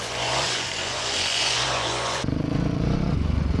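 A rushing noise, then from about two and a half seconds in a 450 cc single-cylinder enduro motorcycle engine running close, a rapid, even pulse.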